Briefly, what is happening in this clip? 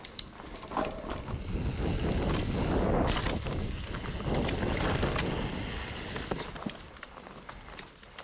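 Mountain bike ridden fast down a dirt trail.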